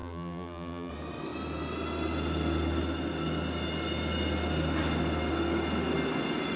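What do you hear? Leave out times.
A vehicle or machine running.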